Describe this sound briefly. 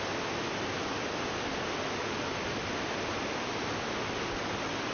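Steady rush of fast, turbulent creek water pouring through rapids below a dam. The creek is running high and strong after rain.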